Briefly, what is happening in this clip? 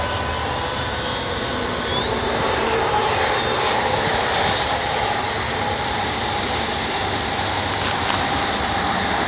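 HobbyZone Champ RC plane's small electric motor and propeller whining as the plane takes off and climbs away, the pitch shifting as it goes. Heavy wind buffets the microphone throughout.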